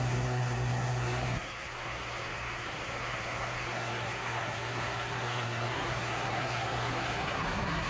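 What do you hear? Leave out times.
Zetor Forterra 115 tractor's turbodiesel engine running steadily under load during field cultivation, heard loudly from inside the cab.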